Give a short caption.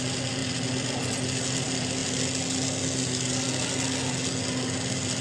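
Lampworking bench torch flame hissing steadily, with a constant low hum underneath.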